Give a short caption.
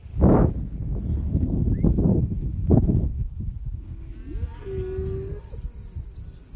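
Wind buffeting the microphone, swelling loudest mid-way.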